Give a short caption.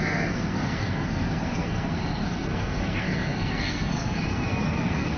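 Outdoor hilltop ambience: a steady low rumble with scattered short bird calls.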